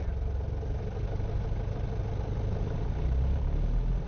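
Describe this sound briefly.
Grumman Tiger's 180 hp Lycoming O-360 four-cylinder engine and propeller running at low taxi power, heard from inside the cockpit. The low engine note shifts slightly a few times.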